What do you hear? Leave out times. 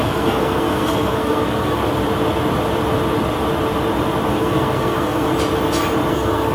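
KiHa 120 diesel railcar running, heard from inside: a steady engine drone and wheel-on-rail noise.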